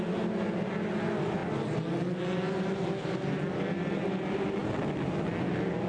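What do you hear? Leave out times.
A pack of winged oval-racing stock car engines running together at race speed, a dense, steady, loud engine noise made of many overlapping pitches that waver up and down as the cars speed up and lift off.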